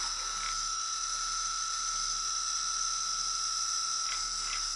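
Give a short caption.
Brushless motor spinning a 3D-printed gyroscope flywheel at full speed: a faint, steady high whine in two pitches, with a few faint clicks.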